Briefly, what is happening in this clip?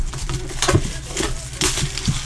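Plastic shrink-wrap crinkling and tearing as it is stripped off a sealed cardboard trading-card box.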